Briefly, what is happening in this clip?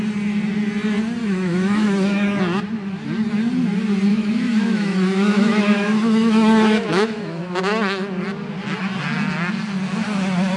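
125cc two-stroke motocross bike engines racing, their pitch sweeping up and down over and over as riders rev, shift and back off, often several bikes overlapping.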